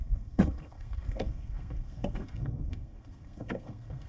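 Wind rumbling on the microphone aboard a small boat at sea, with several irregular knocks from the boat.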